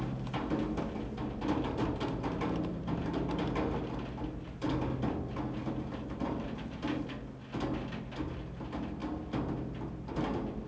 Soundscapes > Nature
Rain. Drip on window. Street
Drip, Rain, Street